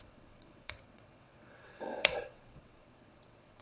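A few quiet, scattered computer keyboard keystrokes, single clicks spaced about a second apart, the loudest about two seconds in.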